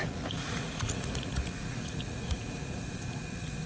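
A few faint, sparse computer keyboard keystrokes and clicks, the clearest about a second in.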